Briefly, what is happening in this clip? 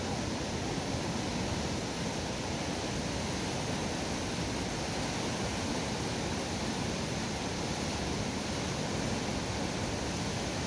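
Water rushing steadily through the sluices of a river lock's steel mitre gates as the lock chamber empties, churning white below the gates; a loud, even roar of water without a break.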